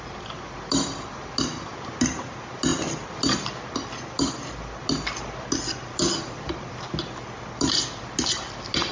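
Metal fork clinking against a plate while gathering up rice noodles: about fifteen short, sharp clinks at an uneven pace, roughly one every half second.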